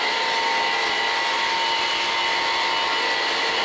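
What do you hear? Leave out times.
A blower-type electric motor running steadily without a break, a high whine over a rush of air.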